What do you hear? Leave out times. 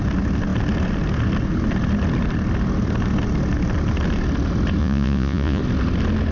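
Briggs & Stratton LO206 single-cylinder four-stroke kart engine running hard from on board at racing speed, its note rising and falling as the kart goes through the corners.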